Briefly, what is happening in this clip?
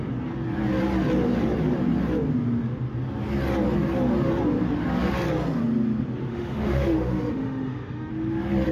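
A field of winged sprint cars' V8 engines racing flat out around a short paved oval. Engine notes rise and fall over and over as car after car passes close by.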